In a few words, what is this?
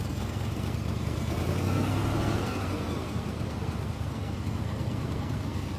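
airboat engine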